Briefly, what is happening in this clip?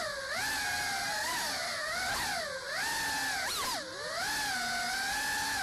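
Small FPV drone's brushless motors and propellers whining, heard close up from the camera on board. The pitch rises and falls constantly with the throttle, with a few brief drops.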